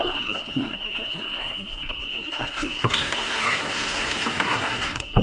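Canoe hull bumping and scraping against the rocks as it noses in to shore, with a wider grinding scrape from about the middle on and low thuds near the end. A steady high-pitched trill runs behind it.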